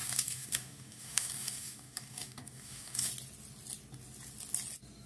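Soft, loose maida dough being kneaded by hand in a ceramic bowl: faint, irregular squishing and sticky crackling as it is pressed and folded, stopping about four and a half seconds in. A steady low hum lies underneath.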